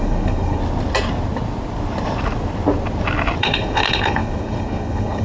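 A few light clicks and taps, with a quick cluster of them about four seconds in, as the mounting bolts of an outboard's lower unit are fitted and started by hand into the housing.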